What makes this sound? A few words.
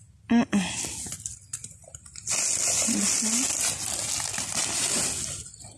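leaf rustling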